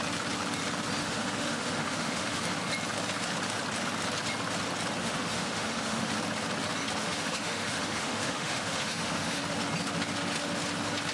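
Tractor-mounted Valentini FR stone crusher at work, its rotor crushing rock into gravel with a dense, steady rattle and clatter over a constant hum. The sound fades out near the end.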